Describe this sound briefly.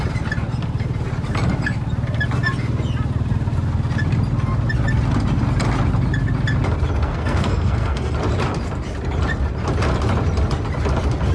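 Motorcycle riding along a rough road: a steady low engine drone with scattered rattling and clicking over it.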